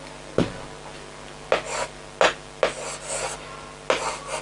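Felt-tip marker writing on a whiteboard: about five sharp taps as the pen tip strikes the board to start strokes, the loudest about halfway through, with faint rubbing of the tip between them.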